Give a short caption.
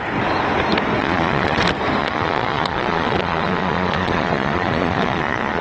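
Road traffic.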